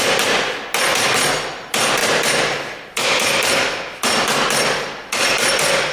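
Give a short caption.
A wooden joiner's mallet strikes a wooden block laid across a softwood bridle joint, driving the joint home.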